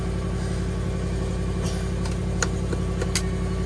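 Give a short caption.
Land Rover LR3's V8 engine idling steadily, heard from inside the cabin.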